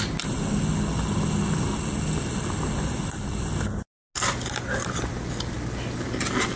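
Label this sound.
jet airliner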